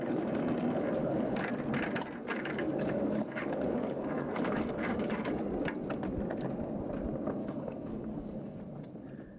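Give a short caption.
A 5-inch gauge ride-on garden railway train, hauled by a scratchbuilt Whitcomb locomotive, running along the track: a steady rolling rumble from wheels and drive with frequent sharp clicks.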